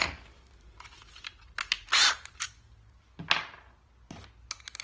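Scattered clicks and knocks of steel drill and driver bits being handled and set down on a wooden tabletop, with no drill running.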